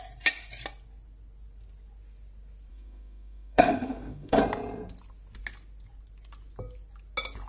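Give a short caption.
A metal spoon clinking and scraping against glass bowls as a herb marinade is spooned onto raw chicken drumsticks and stirred through them. The clinks come in irregular runs.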